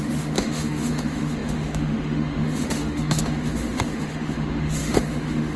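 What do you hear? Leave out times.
Trading cards being flipped one by one from a hand-held stack: faint scattered ticks and slides of card stock, over a steady low hum.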